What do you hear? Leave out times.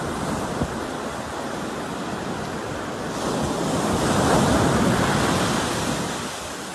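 Ocean surf breaking on a sandy beach: several waves crash in turn, each a rush of foam that swells and fades as it washes up the sand.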